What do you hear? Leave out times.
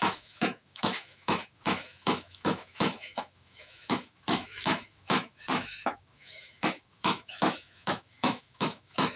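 Boxing reflex ball on a headband's elastic cord being punched over and over.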